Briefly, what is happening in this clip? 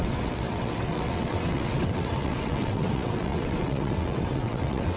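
Steady rush of wind, water and running boat engines at sea.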